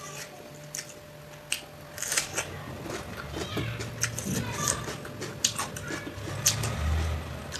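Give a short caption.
Close-up mouth sounds of a person chewing food.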